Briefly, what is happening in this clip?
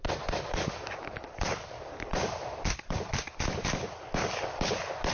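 Rapid semi-automatic fire from AR-15 rifles in 5.56/.223: dozens of sharp cracks, each with a short echo, shooting at running feral hogs.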